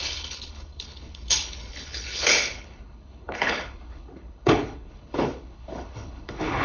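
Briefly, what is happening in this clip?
Woodworking handling noise as a 2x4 and tools are moved about on a plastic workbench: a scatter of knocks and clicks with scraping and rubbing between them.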